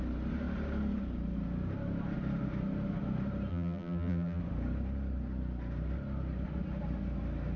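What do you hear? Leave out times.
Triumph Speed Triple RS three-cylinder motorcycle engine with a Scorpion Red Power titanium exhaust, running steadily under way.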